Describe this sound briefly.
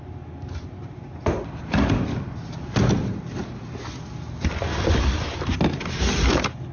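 A cardboard bike box being handled and opened: a series of sharp cardboard thuds and knocks.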